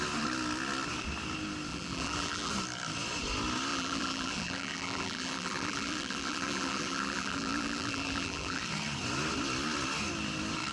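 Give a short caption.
Racing quad engine at full race pace, revving up and dropping off again and again as it accelerates and backs off, with constant wind rush over the onboard microphone.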